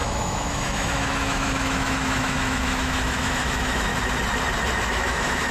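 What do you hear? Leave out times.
Corded electric drill boring a drain hole through a car tyre's rubber.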